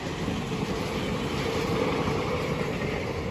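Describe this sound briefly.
Passenger train of coaches rolling past on the track, a steady rumble of wheels on rail.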